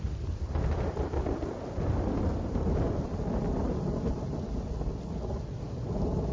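Thunder rumbling over steady heavy rain, starting suddenly and running on as a deep rumble under a hiss of rain.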